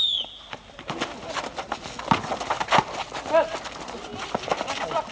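A short, high whistle blast at the start, then a basketball bouncing and players' footsteps on a hard court as irregular knocks, with a few brief shouts.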